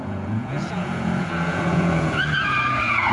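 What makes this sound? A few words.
rally car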